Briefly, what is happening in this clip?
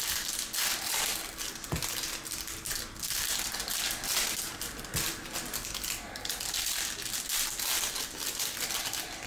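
Foil wrappers of Bowman Chrome baseball card packs crinkling and crackling as they are opened, with cards being flipped through and squared into a stack.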